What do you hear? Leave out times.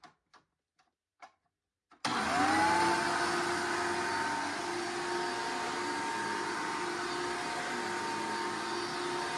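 A 2001 Hoover Runabout upright vacuum is handled with scattered clicks and knocks.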